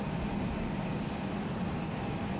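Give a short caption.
Airbus A320 jet airliner landing: a steady rumble of its jet engines with a constant high whine running through it, staying at one level through the touchdown and rollout.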